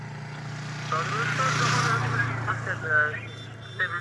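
A motor vehicle passing on the road, its low engine drone and tyre noise swelling to a peak about two seconds in and then fading, with a man's voice over it.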